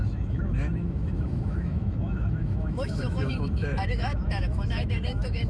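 Steady low road and engine rumble inside a moving car's cabin, with an indistinct voice from the car radio over it, clearer in the second half.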